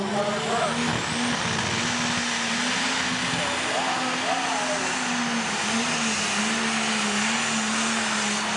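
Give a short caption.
Turbocharged diesel engine of a 10,000 lb Pro Stock pulling tractor running flat out under load as it drags the weight sled, a steady loud tone with a hiss on top.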